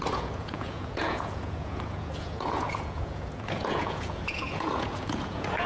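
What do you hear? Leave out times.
Tennis ball struck by rackets through a serve and rally.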